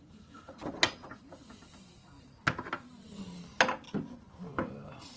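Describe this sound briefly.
Metal parts being handled and set in place on a mini lathe.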